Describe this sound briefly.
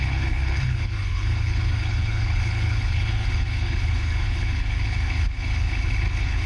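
Motorcycle engine running steadily at road speed, heard from on board.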